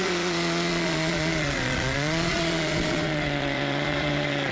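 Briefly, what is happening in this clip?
Chainsaw cutting dry dead oak: the engine revs in quick blips.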